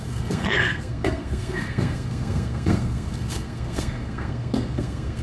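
Irregular knife knocks and clicks as a kitchen knife cuts green onions on a cutting board, over a steady low hum.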